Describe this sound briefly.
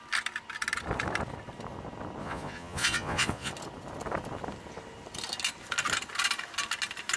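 Several short hissing squirts from a hand trigger spray bottle onto a rusty sheet-metal fender panel, mixed with the clatter and scrape of the panel being handled and lifted off the asphalt.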